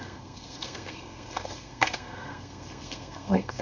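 Paper cards and postcards being handled and shuffled: a soft rustle with a few light clicks, the sharpest about two seconds in.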